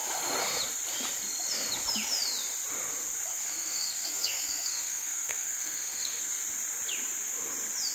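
Tropical forest ambience. Insects keep up a steady high-pitched drone, and short bird calls sliding downward in pitch repeat every second or so over a soft background hiss.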